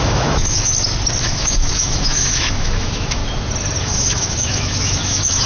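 Small birds chirping repeatedly in high, quick twitters, with a few faint soft clicks as a knife peels the skin off a weeping bolete cap.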